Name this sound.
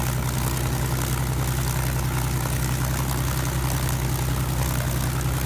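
aircraft engine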